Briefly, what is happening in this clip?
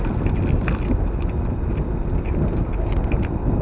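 Wind buffeting the microphone of a camera on a moving bicycle, over the crunch of tyres rolling on a loose gravel track and the bike rattling over bumps.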